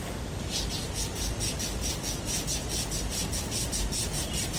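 Pencil tracing over a paper printout: faint, quick scratching strokes in an even rhythm, several a second.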